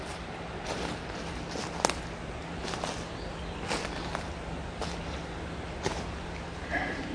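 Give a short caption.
Footsteps over the forest floor off-trail, dry twigs and leaf litter crunching and snapping at irregular intervals.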